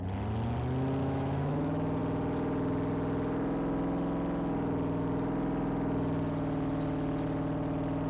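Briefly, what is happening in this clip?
V8 engine swapped into a small vintage tractor, breathing through open upright stack exhausts, running steadily under load while pulling a cultivator through soil.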